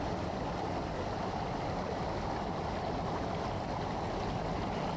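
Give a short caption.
Mountain stream rushing steadily over rocks and small cascades.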